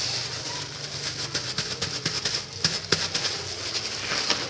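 Disposable plastic gloves and a plastic sheet crinkling and rustling as hands press and flatten a lump of sticky rice, with scattered small irregular crackles.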